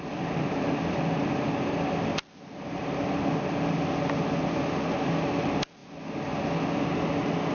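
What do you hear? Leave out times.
Excavator's diesel engine running steadily, a low hum with a clear pitch, as its boom holds a steel wind-turbine tower section.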